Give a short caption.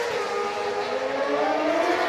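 MotoGP racing motorcycles' 1000cc four-cylinder engines accelerating hard as several bikes pass in turn: loud, high-revving notes that climb repeatedly, each drop in pitch an upshift, with the notes of different bikes overlapping.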